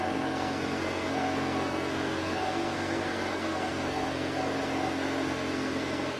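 Cadillac ATS engine idling on a freshly installed battery, its speed shifting slightly up and down. It shuts off near the end.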